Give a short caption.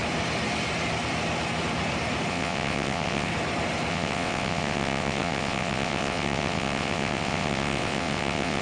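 Band sawmill running steadily as its blade saws lengthwise through a large trembesi (rain tree) log, a constant machine hum under an even sawing noise.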